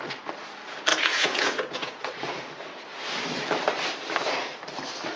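Cardboard drill box being opened and handled by hand: irregular rustling and scraping of cardboard and packaging with small knocks, louder for a stretch about a second in and again around the middle.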